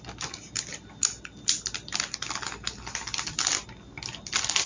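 Plastic zip-top bag crinkling and crackling as hands grip and work its open top, in irregular rapid bursts, thickest in the middle and again near the end.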